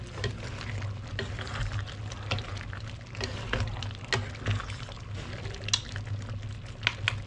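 Wooden spatula stirring a thick, saucy beef menudo stew in a pan: wet stirring sounds with scattered light clicks and taps of the spatula against the pan, over a steady low hum.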